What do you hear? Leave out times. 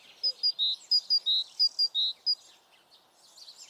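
Small songbirds singing.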